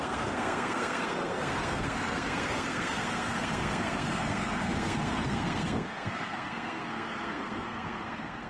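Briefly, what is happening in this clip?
Container freight train running through a station at speed, its wheels and wagons giving a loud rushing rail noise.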